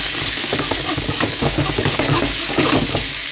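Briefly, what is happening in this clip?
Chopped onions, peppers and tomatoes sizzling in hot oil in a frying pan, a steady hiss.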